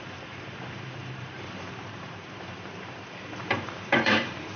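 Pot of chicken soup bubbling at a boil, a steady soft patter. About three and a half seconds in there is a light click, then two sharp knocks close together.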